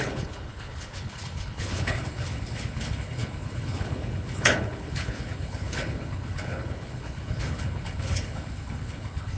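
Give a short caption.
Footsteps knocking irregularly on the planks of a boardwalk over water, above a steady low rumble.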